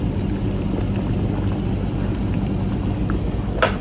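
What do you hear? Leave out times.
Skillet of onion gravy with fried pork chops simmering steadily on the stove.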